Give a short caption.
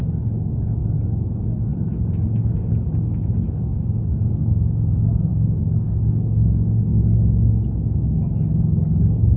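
Steady low drone of a boat's engine running, growing slowly louder.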